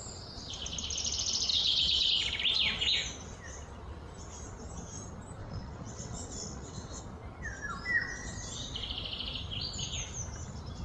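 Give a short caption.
Birds chirping and calling.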